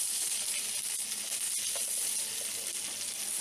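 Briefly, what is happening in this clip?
Semolina- and rice-flour-coated black pomfret shallow-frying in hot oil in a pan, a steady sizzle, with light scraping of a metal spatula as the fried pieces are turned over to cook the other side.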